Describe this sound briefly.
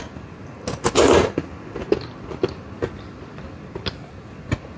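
Close-up eating sounds: a fork clicking and scraping on a ceramic plate, and chewing and mouth sounds of a mouthful of steamed vegetables.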